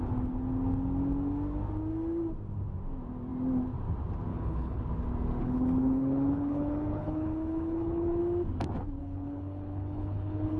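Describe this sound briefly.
Audi B5 RS4's tuned 2.7-litre twin-turbo V6 under hard acceleration, heard from inside the car, its note rising through the gears.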